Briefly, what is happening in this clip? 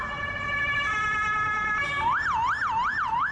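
Mercedes-Benz Sprinter ambulance's siren, cycling between a fast up-and-down yelp and a high-low two-tone.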